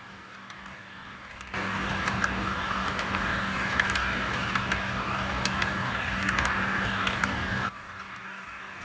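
Model train cars rolling past on the track: a steady rolling noise with irregular clicks from the wheels, much louder from about one and a half seconds in to about seven and a half seconds in, over a steady low hum.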